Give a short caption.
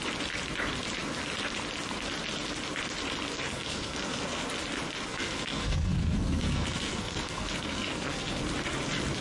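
Steady rain falling, with many fine drop ticks.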